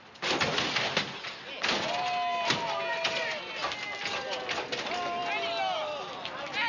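Lowrider hydraulics hopping a car: sharp bangs and slams as the car is thrown up and lands, about half a second in and twice more over the next two seconds. Then a crowd shouting and whooping, growing louder near the end.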